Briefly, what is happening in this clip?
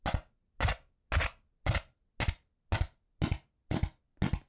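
A wooden toothpick being punched through a Styrofoam foam tray.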